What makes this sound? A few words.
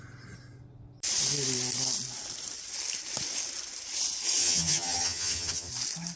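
footsteps in leaves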